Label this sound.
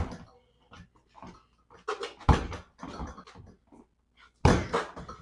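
punching ball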